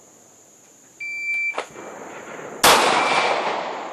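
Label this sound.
gunshot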